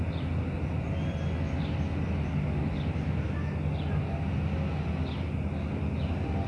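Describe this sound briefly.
A steady low rumble, like distant traffic.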